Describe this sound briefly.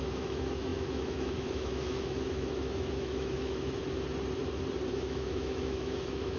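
Kubota combine harvester running steadily as it harvests rice through a muddy paddy: a steady diesel engine drone with a constant whine over it.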